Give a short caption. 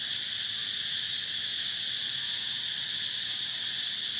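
Steady insect chorus: one unbroken, high-pitched drone that holds an even level throughout.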